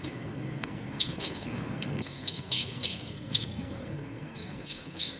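Baby macaque crying in short, high-pitched squeals and chirps, coming in clusters about once a second: a hungry infant wanting to nurse.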